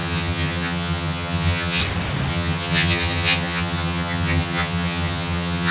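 Six-week-old Boston terrier puppies crunching dry kibble from a metal pan: scattered crisp clicks and crunches, a few louder about three seconds in and near the end, over a steady low hum.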